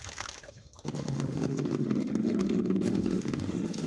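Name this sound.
water tap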